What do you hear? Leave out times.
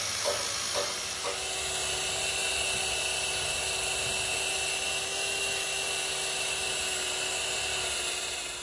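Corded electric drill spinning an abrasive buffing wheel against the rubber of a large mining dump-truck tyre: a steady motor whine with the scrape of rubber being ground down around the damaged spot for repair.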